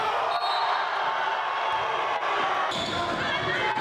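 Game sound in a school gymnasium during a basketball game: a steady din of crowd voices with a basketball bouncing on the hardwood court and a few sharp knocks.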